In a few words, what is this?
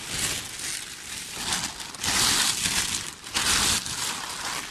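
plastic sheet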